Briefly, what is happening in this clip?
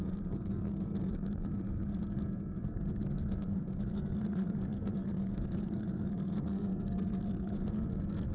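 A road vehicle pulling away: a few sharp clicks.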